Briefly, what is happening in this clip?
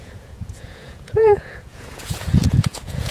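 A pony's hooves stepping on dry dirt.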